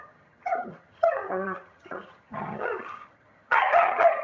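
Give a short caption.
Wolfdogs and a Great Pyrenees mix vocalizing in rowdy play.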